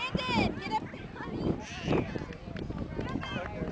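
Shouted voices of players and spectators across a soccer field, with wind rumble and handling knocks on the camera microphone.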